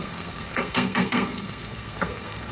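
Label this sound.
fork in pan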